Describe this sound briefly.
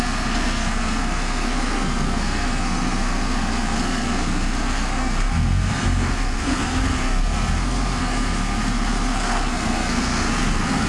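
Heavy rain falling steadily, a dense even hiss.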